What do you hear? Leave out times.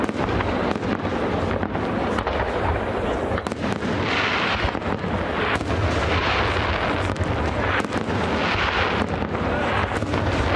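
Fireworks finale: a dense, unbroken barrage of aerial shell bursts, bang after bang overlapping over a continuous low rumble, as the display's closing salvo goes off.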